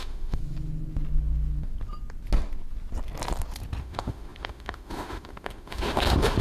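Crusty charred pizza-dough bread crackling and crunching as it is handled and pressed down on a loaded sandwich. There is a sharp knock about two and a half seconds in, and a louder run of crunching near the end.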